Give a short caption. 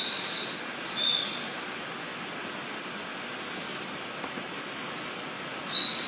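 Doberman whining.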